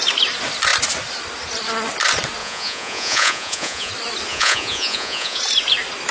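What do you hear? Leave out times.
Outdoor field sound with a faint high hiss and clusters of short, high, gliding bird chirps. About ten sharp knocks or scuffs are scattered through it.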